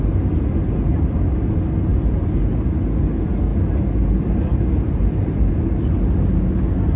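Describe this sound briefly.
Steady cabin noise of an airliner, its engines and the airflow heard from inside the passenger cabin.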